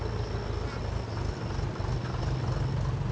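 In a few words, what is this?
engine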